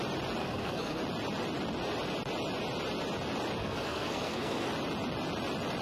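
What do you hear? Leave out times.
Loud, steady rush of freefall wind blasting across the camera microphone during a tandem skydive.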